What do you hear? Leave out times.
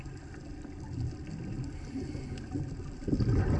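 Scuba diver breathing through a regulator underwater.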